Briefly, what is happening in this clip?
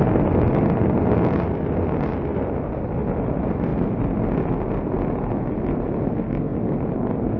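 Submarine-launched ballistic missile's solid-fuel rocket motor firing in flight.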